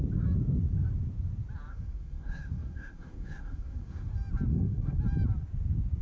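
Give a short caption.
Canada geese honking.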